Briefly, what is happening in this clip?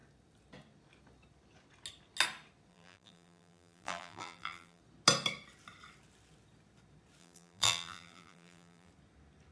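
Close-up eating sounds: soft clicks of cutlery on a ceramic plate and quiet chewing.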